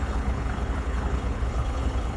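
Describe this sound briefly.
Heavy diesel earthmoving machinery working: a deep, steady engine rumble, broken by a few sharp knocks.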